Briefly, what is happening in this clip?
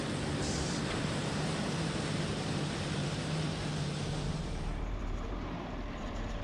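Tractor engine and KUHN VB 560 round baler running steadily as the rig pulls away across the hayfield.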